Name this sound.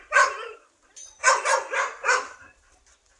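dog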